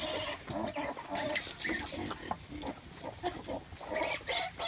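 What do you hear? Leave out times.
Pigs at farrowing, a sow and her newborn piglets, making soft, irregular grunts and squeaks.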